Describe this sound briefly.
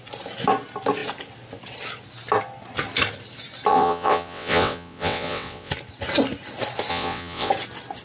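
Raw tuna collars being hand-rubbed with seasoning in a metal bowl: irregular knocks and scrapes of the fish and fingers against the metal.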